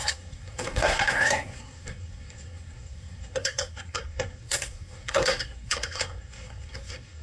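Scattered small clicks and rattles of hands working plastic parts and a ribbon-cable connector inside an opened patient monitor, with a brief louder rustle about a second in and a couple of sharper clicks past the middle.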